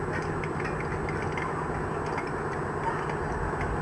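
Scattered short metallic clinks of tools and steel on an M113 armoured personnel carrier's track, over a steady low rumble and faint shouting.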